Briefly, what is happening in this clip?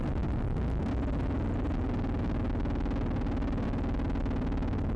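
Harley-Davidson V-twin engine running at road speed, loud, under a dense rush of wind on the camera's microphone.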